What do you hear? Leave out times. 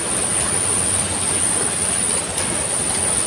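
Insects singing in one steady, high-pitched drone.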